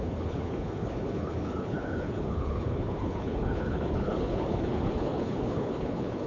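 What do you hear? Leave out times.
Steady wash of ocean surf, with wind noise on the microphone.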